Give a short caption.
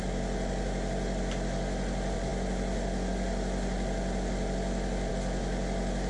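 Subaru Sambar kei truck's engine idling steadily, run during air bleeding of the cooling system after a coolant leak repair.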